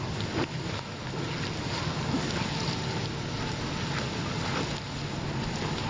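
Sliced onions and ground spices sizzling in hot ghee as they are stirred, with a few short scrapes of the spatula against the pan. The onions are browning in the masala.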